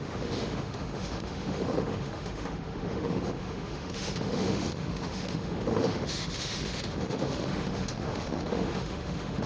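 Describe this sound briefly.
Shiny PVC rain suit rustling and crinkling as the wearer shifts under the seatbelt.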